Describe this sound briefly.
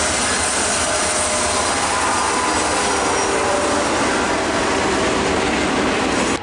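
Diesel freight locomotive air horns sounding several long blasts, a chord of steady tones.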